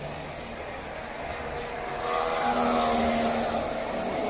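A racing car's engine passing on the circuit. Its note swells and glides in pitch about halfway through, over a steady background of engine noise.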